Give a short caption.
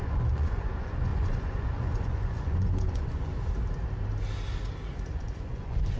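Road and engine rumble inside a moving car's cabin. It fades gradually as the car slows for a toll plaza, with a couple of sharp clicks.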